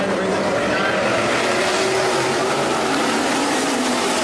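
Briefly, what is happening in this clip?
A pack of street stock race cars running together on a dirt oval, their engines racing under throttle with the pitch rising and falling as they go through the turn.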